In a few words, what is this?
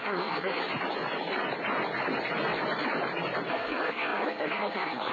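audience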